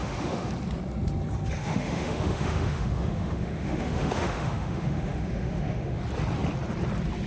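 Small lake waves washing up on a sandy shore, swelling and easing a few times, with wind buffeting the microphone in a low rumble.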